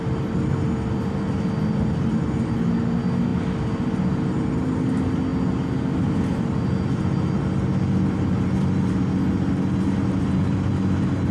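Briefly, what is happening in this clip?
MAN Lion's City Euro 6 city bus idling while stationary, its six-cylinder D0836 diesel running steadily with a constant whine over the engine note.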